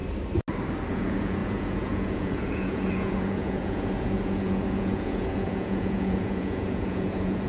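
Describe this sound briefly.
Street background noise with traffic and a steady low hum.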